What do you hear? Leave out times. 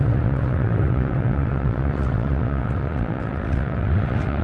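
Steady outdoor background of distant road traffic.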